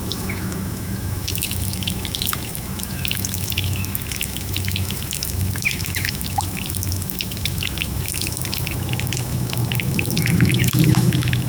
Hénouville, France - High tide
The high tide on the Seine river is called Mascaret. It arrives on the river like a big wave. On the mascaret, every beach reacts differently. Here the beach blows with strange soft sounds.